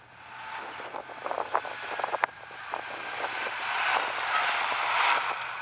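Outdoor road ambience: a noise that fades in and swells steadily over several seconds, like road traffic drawing near, with a few light clicks around two seconds in, then fades out just before the end.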